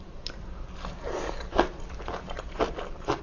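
Close-up chewing of crunchy food, a pork-belly gimbap with cucumber, pickled radish and whole hot pepper, and cabbage kimchi: irregular sharp crunches, several a second.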